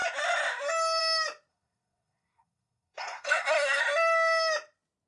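Rooster crowing twice, each crow about a second and a half long and ending on a long held note.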